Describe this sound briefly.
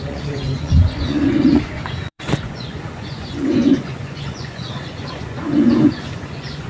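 Birdsong.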